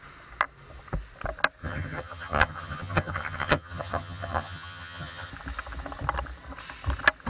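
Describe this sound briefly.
Close rustling with irregular knocks and clicks from an airsoft player's gear, rifle and steps as he moves.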